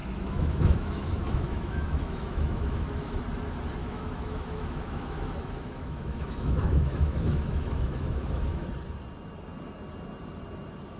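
Low rumbling vehicle noise, swelling louder twice and easing off near the end, with a faint steady tone above it.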